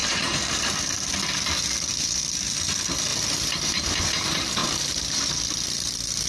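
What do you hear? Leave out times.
Hydraulic breaker hammer on a Kobelco SK220 excavator pounding quarry rock, in spells of rapid blows, over the steady running of the excavators' diesel engines.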